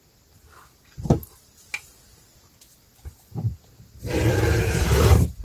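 A few light taps as the acrylic ruler is set on the folded fabric, then a rotary cutter drawn along the ruler's edge, slicing through the fabric layers onto the cutting mat for about a second from about three and a half seconds in, and a short knock just before the end.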